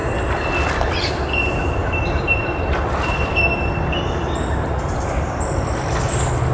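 Wetland ambience: a bird repeats short, flat, high notes about twice a second, stopping around four seconds in, over a steady low rumble.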